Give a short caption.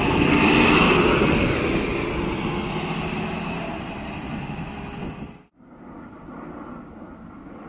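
Articulated city bus pulling away past the camera.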